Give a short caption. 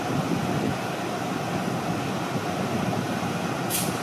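Steady running noise of a train, swelling slightly a couple of times.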